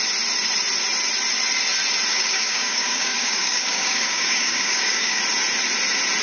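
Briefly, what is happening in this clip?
Sawmill band saw running steadily, its blade cutting through wooden planks pushed along its table by hand.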